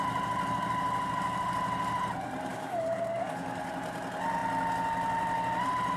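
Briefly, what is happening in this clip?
Electric sewing machine stitching felt, its motor whine stepping up and down in pitch as the speed changes.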